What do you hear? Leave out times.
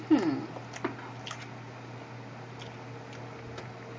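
A woman eating: faint chewing and small clicks over a steady low hum.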